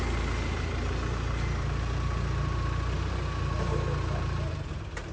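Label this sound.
car engine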